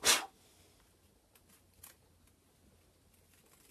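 A single brief rasping scrape as a small screwdriver is worked in the bore of a wooden toy wheel to clean out the hole, followed by a few faint handling clicks.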